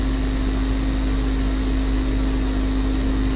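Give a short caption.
Low, steady drone of a car's engine and road noise as picked up by a dashcam inside the cabin, with a faint hiss.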